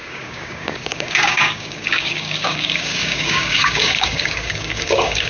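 Water running and splashing, with scattered clatter of kitchen utensils starting about half a second in.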